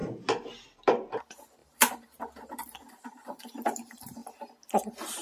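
Irregular clicks and knocks as a screwdriver and hands work against the plastic tub ring and frame of a top-load washing machine, the loudest about one and a half seconds in.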